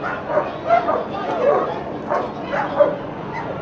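Police German Shepherd dogs barking repeatedly in short, irregular barks, mixed with people's voices.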